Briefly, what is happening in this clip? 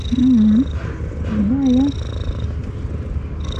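Tabby cat purring loudly, a low continuous rumble.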